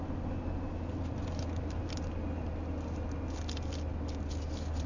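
Steady low engine drone and road noise inside a van's cabin as it drives on the motorway, with scattered small clicks and rattles, a cluster about one and a half seconds in and more near the end.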